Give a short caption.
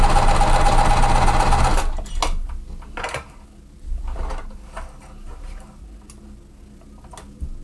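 Sewing machine stitching a seam joining two quilt triangles, in three runs.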